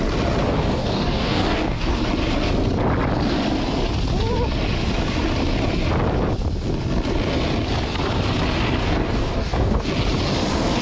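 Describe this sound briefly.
Wind rushing over a handheld action camera's microphone as a snowboard slides and carves over groomed snow, a loud rushing noise that swells and dips with the turns.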